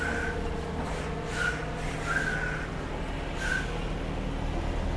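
Truck engine idling with a steady low hum, with four short, high whistle-like chirps over it.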